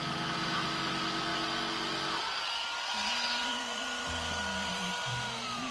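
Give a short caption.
DeWalt DW333K 701 W jigsaw sawing through thick timber, its motor running steadily under load.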